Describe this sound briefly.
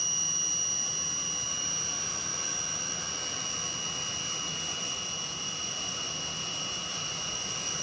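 Tupolev Tu-134B-3 airliner in flight, heard from the cabin: its two rear-mounted Soloviev D-30 turbofans run with a steady rush and a high two-tone whine.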